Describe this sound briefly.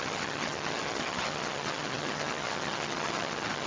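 Amicalola Falls, a tall cascading waterfall, sending water tumbling down over rock in a steady, unbroken rush.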